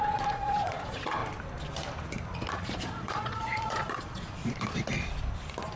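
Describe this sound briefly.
Pickleball paddles hitting a plastic pickleball.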